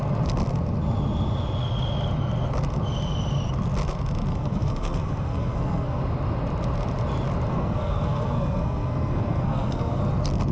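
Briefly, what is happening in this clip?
Wind rushing over the microphone and road noise of a rider moving at speed.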